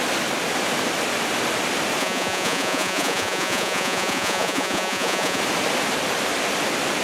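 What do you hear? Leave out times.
Water pouring over a waterfall on a river, a steady, even rush of falling and churning white water.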